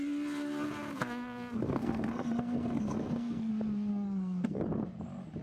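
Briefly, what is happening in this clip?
Rally car engine held at high revs as the car passes at speed.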